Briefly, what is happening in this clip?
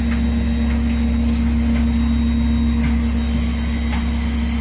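Privileg Dynamic 7660 front-loading washing machine spinning: a steady hum and whine from its brushed motor and turning drum.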